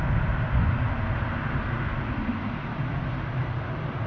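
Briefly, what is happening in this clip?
Steady low outdoor rumble throughout.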